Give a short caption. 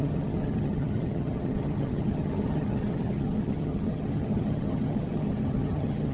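Ford F800 grain truck's engine and road noise heard from inside the cab, the truck carrying a full load of shelled corn. The engine runs steadily under load.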